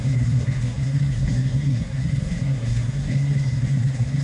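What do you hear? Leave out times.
1967 Chevrolet Chevelle SS's V8 engine running.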